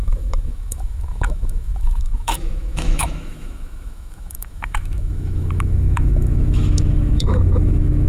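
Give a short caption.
Experimental sound composition: sparse sharp clicks and crackles, wet and mouth-like, over a low drone.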